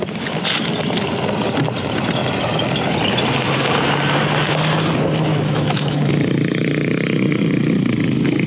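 BMW R1200GS Adventure's boxer-twin engine running while the bike is ridden on a rough trail: a steady engine hum under a rough rush of noise, growing louder through the second half.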